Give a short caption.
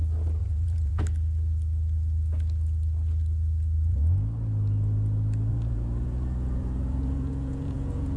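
Kawasaki Mule Pro FXT side-by-side's three-cylinder engine running steadily as the vehicle drives.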